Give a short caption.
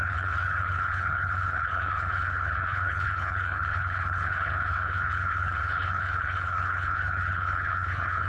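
Paramotor engine and propeller running steadily in flight, heard close from the pilot's head-mounted camera: a high steady whine over a low drone, holding one pitch with no change in throttle.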